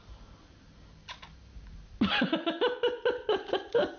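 A person laughing in a quick run of short, high-pitched bursts, starting about halfway through after a quiet pause.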